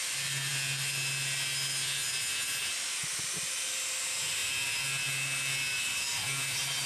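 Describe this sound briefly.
Angle grinder cutting a steel bracket, the load rising and falling as the disc bites.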